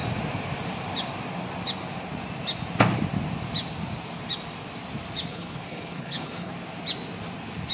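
A bird chirping steadily, short high notes repeated about once a second, over a low outdoor hum. One sharp click a little over two and a half seconds in.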